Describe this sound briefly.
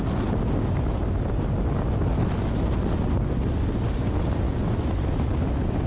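Steady, loud rush of wind buffeting a GoPro's microphone, mixed with tyre and road noise from a car driving at speed on a wet expressway in the rain.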